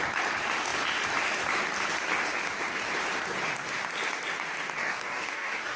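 An audience applauding, starting suddenly and holding steady.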